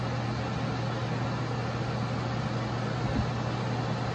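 A heater's fan running steadily: an even rushing noise with a constant low hum underneath.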